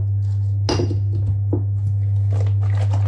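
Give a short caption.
A glass jar being handled and set down on a wooden table: three sharp knocks and clinks.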